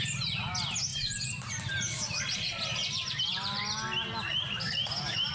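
White-rumped shamas singing in competition cages, several songs overlapping: rapid repeated whistles and trills, with some lower looping notes, over a steady low hum.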